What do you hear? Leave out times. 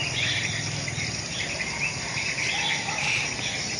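Many small birds chirping and twittering, dense short calls through the whole stretch, faint, over a steady high insect buzz.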